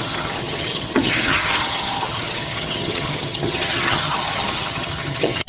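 Beef stroganoff sizzling in a frying pan while a wooden spoon stirs it, a steady hiss with a few soft knocks. It cuts off abruptly near the end.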